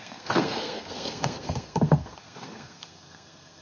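Fabric rustling and bumping right against the webcam's microphone as the camera is handled, with a few soft knocks about two seconds in.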